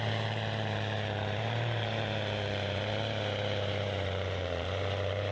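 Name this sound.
tractor engine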